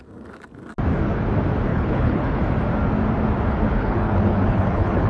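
Steady city traffic noise from the streets below, an even rumble with a faint low hum running under it, starting abruptly about a second in.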